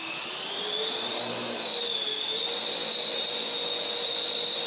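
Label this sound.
quadcopter drone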